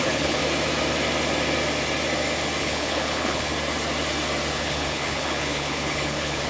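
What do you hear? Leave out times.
Vertical band sawmill running steadily while a log is fed through its blade and a slab is sawn off: a constant machine hum under the noise of the cut.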